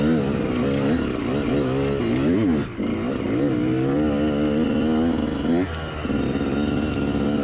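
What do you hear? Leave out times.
Dirt bike engines revving up and down on a rough off-road climb, the pitch rising and falling constantly with the throttle.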